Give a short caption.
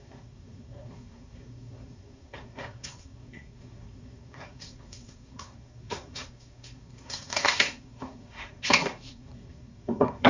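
Hands opening a smartphone's retail box and packaging: scattered clicks, taps and rustles of cardboard and plastic.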